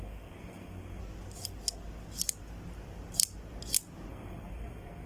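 Cohiba double-blade cigar cutter's stainless steel blades sliding open and shut, giving a handful of faint, sharp metallic clicks.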